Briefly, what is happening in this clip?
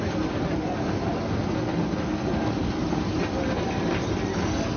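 Steam train running, heard from an open passenger car: a steady rumble and clatter of wheels on the rails.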